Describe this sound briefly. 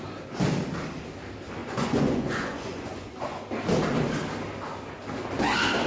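Boxing sparring.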